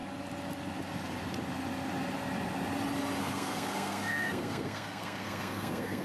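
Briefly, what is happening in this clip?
Komatsu PC200 hydraulic excavator's diesel engine running steadily as the boom and bucket work.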